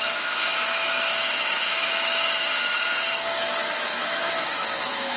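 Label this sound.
belt sander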